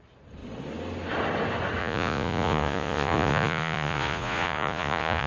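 Suzuki Jimny's 1.5-litre four-cylinder petrol engine pulling hard up a sandy off-road climb, with tyres scrabbling and throwing loose sand and dirt. It starts about half a second in, and the revs swell and fall back about three and a half seconds in.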